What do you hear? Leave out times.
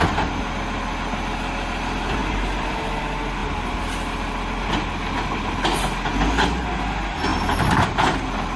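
Garbage truck engine running steadily, with irregular knocks and clanks over it.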